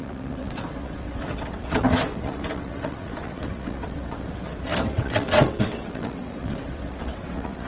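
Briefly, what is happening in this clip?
Caterpillar hydraulic excavator's diesel engine running while the machine works its bucket through brush and earth, with several sharp knocks and cracks along the way.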